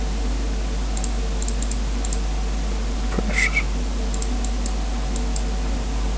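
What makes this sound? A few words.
computer mouse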